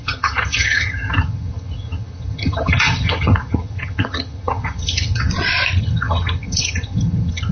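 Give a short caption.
Close-up chewing and wet mouth sounds of a person eating green masala gravy chicken by hand, with scattered smacks and a couple of sharp clicks.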